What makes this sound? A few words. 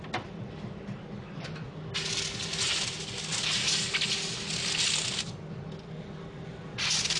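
spray gun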